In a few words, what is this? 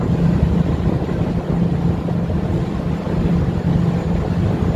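ferry engine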